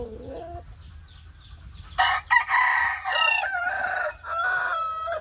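Rooster crowing: one drawn-out crow starting about two seconds in and lasting about three seconds, with a short break partway through.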